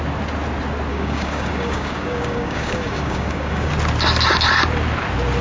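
A brief rustle of garden plants, under a second long, about four seconds in, as a kitten scrambles through the foliage. Otherwise only a faint steady low hum.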